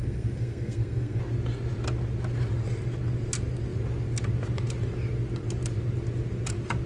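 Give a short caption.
Small metal clicks and taps from a screwdriver and screws on a laptop's metal chassis plate, scattered irregularly over a steady low hum.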